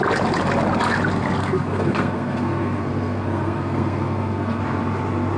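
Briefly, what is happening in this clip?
Pastomaster 120 HE pasteurizer running, its agitator stirring the gelato mix as it heats.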